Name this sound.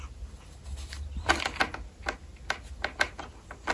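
cardboard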